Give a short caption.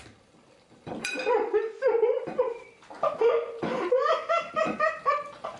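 Hearty laughter in repeated short bursts, with a sharp clink or two, likely a fork against the plate.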